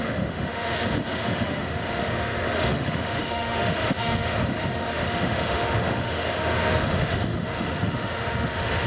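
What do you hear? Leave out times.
New Holland combine harvester running while cutting wheat: a steady engine and machinery drone with a held whine.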